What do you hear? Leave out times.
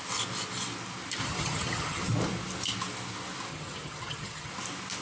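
Kitchen knife cutting raw chicken on a wooden chopping board: faint wet squishing of the meat, broken by a few sharp knocks of the blade striking the board.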